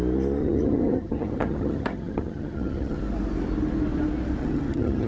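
Kawasaki Z900 inline-four motorcycle engine with an Arrow full-system exhaust, revving up briefly and dropping off about a second in. Three sharp pops follow as the throttle closes, then the engine runs steadily at low speed.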